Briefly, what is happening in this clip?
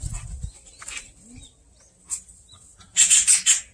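Oriental magpies calling in short harsh chattering bursts.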